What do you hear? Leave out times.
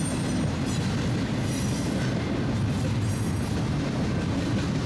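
BNSF double-stack container train rolling past, its well cars' wheels making a steady loud rumble on the rails, with short high wheel squeals now and then.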